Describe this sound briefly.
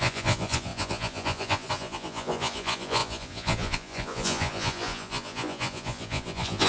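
Hard cheese being grated on a handheld metal grater: quick repeated rasping strokes.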